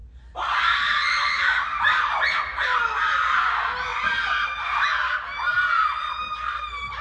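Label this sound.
screaming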